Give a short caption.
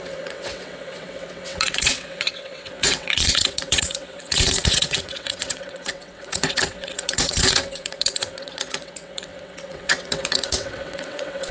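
Small twin-shaft shredder cracking and crunching a hard plastic toy truck, sharp snaps coming in dense runs over the steady hum of its gear motor.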